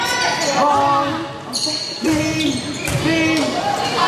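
Volleyball being struck and played during a rally in a gymnasium hall, with a few sharp ball contacts over the continuous voices of players and spectators.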